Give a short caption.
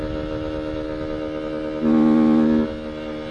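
Small motorcycle engine running at held throttle through a long wheelie, its pitch wavering slightly, with a low rumble of wind and road noise.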